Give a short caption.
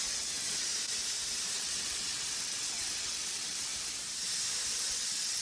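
Loud, steady hiss of pressurized refrigerant blasting out of an AC condenser's service valve after a valve core removal tool let go under pressure.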